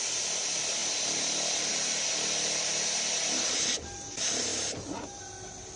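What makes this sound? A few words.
hiss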